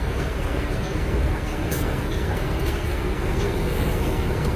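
Steady low rumble inside the passenger cabin of a 2022 Nova Bus LFS HEV hybrid-electric city bus under way, with a faint click about two seconds in.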